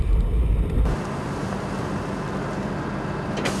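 Vehicle driving over gravel, picked up by a camera mounted low beside a tyre: a heavy low rumble for about the first second, then steady road noise. Near the end it cuts to a brighter hiss of meat sizzling on a grill.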